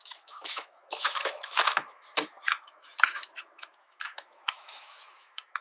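Handling noise of a phone being fitted into a square, mirror-backed hard plastic case: a string of irregular clicks, taps and scrapes with light rustling between them.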